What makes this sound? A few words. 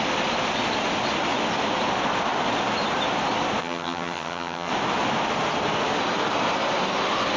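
ambient noise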